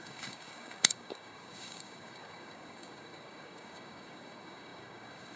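A single sharp snap about a second in: a lightweight G10 knife blade snap-cut against a plastic-wrapped pork loin, striking across the cling film. A few fainter ticks come just before and after.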